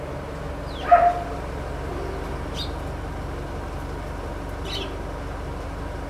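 A dog barks once, loudly, about a second in, its pitch sliding down. Two brief high chirps follow, about two and a half and four and a half seconds in, fitting the Eurasian tree sparrow at the bird bath.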